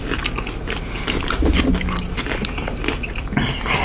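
Close-miked chewing and crunching of hard, nacho-flavoured taco shells, as a series of short crackles, with one sharp click about three and a half seconds in.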